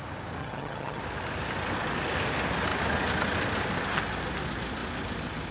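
Toyota estate car driving slowly and pulling up: a low engine rumble with tyre hiss on wet tarmac, swelling as it comes closer to its loudest midway, then easing off a little.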